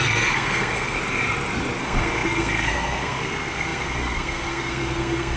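A sedan's engine running at low speed while the car reverses slowly, a faint steady hum, with one short knock about a third of half a second in.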